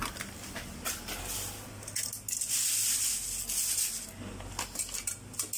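Dry corn flakes poured from a plastic bag into a glass bowl, rustling and crackling with many scattered sharp clicks, over a low steady hum.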